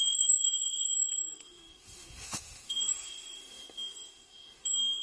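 Small bell on a fishing rod jingling and ringing in bursts as a fish tugs at the bait: a bite. It rings on until about a second in, then breaks off, and rings again twice more.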